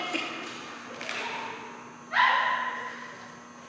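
A dog barking in a large echoing hall: a softer bark about a second in, then a loud bark a little past halfway, each trailing off in the room's echo.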